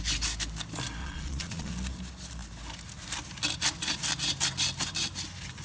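Sandpaper scrubbing back and forth on the copper suction stub of a refrigerator compressor, quick scratchy strokes in irregular runs. This cleans the copper for brazing.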